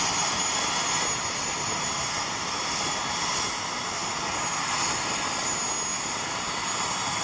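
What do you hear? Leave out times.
Twin turboprop engines of an ATR 72-600 airliner running on the ground, a steady high turbine whine over the noise of the turning propellers.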